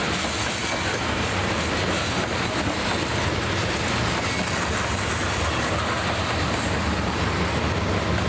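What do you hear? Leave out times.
Loaded coal train's hopper cars rolling past, the wheels clattering over the rails in a steady din.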